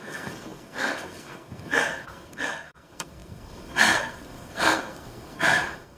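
A woman crying: a string of sniffing, gasping sobbed breaths, about one a second, the strongest about four seconds in.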